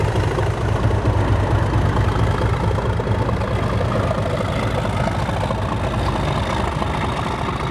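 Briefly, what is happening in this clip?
Class 37 diesel locomotive's English Electric V12 engine running under power as it pulls away, a steady loud drone with a thin whistle held above it. The level stays even throughout.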